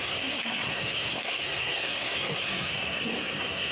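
Tomato mixture sizzling steadily in a frying pan, with a few faint clicks.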